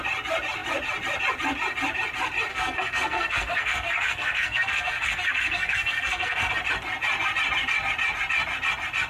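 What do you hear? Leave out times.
A hand file rasping over the wooden end of an axe handle in quick repeated strokes, rounding off the handle's bulbous palm swell.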